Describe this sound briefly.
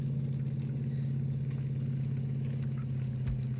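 A small pump humming steadily while water pours and trickles, with faint scattered ticks over it.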